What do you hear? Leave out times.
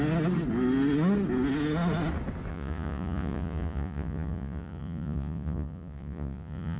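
KTM 150 SX two-stroke single-cylinder engine being ridden hard on a motocross track, its pitch climbing sharply and dropping back again and again as the throttle is opened and closed.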